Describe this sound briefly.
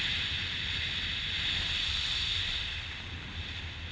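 Wind rushing over a helmet-mounted camera's microphone during a parachute descent under an open canopy, a steady low rumble with a brighter hiss that swells and eases several times.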